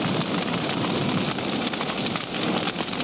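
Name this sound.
aircraft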